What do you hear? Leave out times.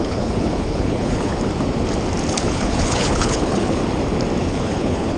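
Steady rush of river water flowing below a dam spillway, with a few faint clicks.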